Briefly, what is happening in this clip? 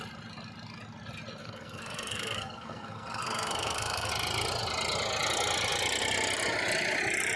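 New Holland 3032 tractor's diesel engine running as it hauls a trolley loaded with soil. It grows louder as the tractor draws near and is loudest as it passes close.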